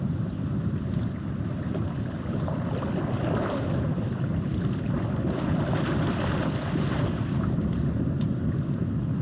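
Steady wind buffeting the microphone, with small waves washing at the water's edge.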